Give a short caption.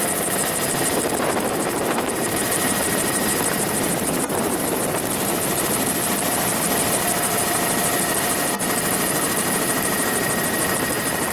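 Helicopter cabin noise: a steady engine and rotor drone with high steady whine tones.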